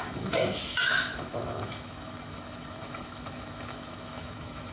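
A few sharp clinks in the first second as a glass jar of salt is picked up, then onion-and-tomato masala simmering quietly in an aluminium pot on a gas hob.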